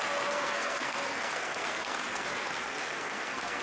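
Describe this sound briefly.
Audience applauding, the clapping dying away steadily.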